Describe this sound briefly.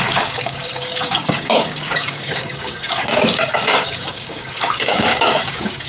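Water running from a tap as dishes are rinsed one by one, with frequent clinks and clatters of plates and pans being handled and stacked in a metal basin.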